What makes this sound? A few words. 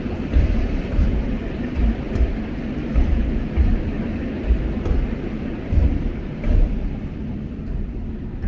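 camera handling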